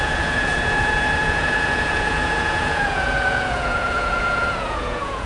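Fire engine whining at a steady pitch over the low rumble of its running engine. About halfway through, the whine starts to fall in pitch and keeps dropping to the end.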